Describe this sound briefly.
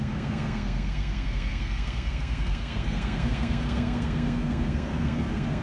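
Scania N230UB bus's five-cylinder diesel engine and running gear heard from inside the saloon while the bus drives.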